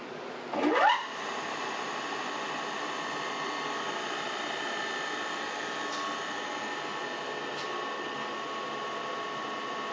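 Knuth DRIM-30 drill press/milling machine's spindle motor switched on: a rising whine for about a second as it spins up. Then it runs steadily with an even whine.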